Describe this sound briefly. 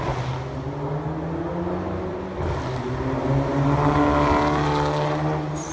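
Audi A3 2.0T's turbocharged four-cylinder through a titanium valved catback exhaust, driving past under acceleration.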